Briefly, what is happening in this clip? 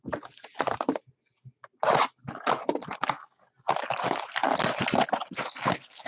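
Scattered light clicks and taps.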